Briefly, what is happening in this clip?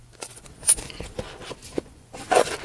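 Small cardboard product box being opened by hand.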